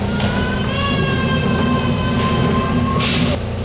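PA system feedback: a thin, steady whine of several high tones, one sliding up slightly at first, ringing for about three seconds and then cutting off with a short burst of hiss.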